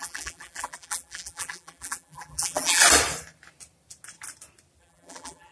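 Metal ladle scooping thick, sticky halwa from a metal pan and dropping it into a glass bowl: a run of soft scrapes, squelches and light clicks, with one louder scrape lasting about half a second about two and a half seconds in.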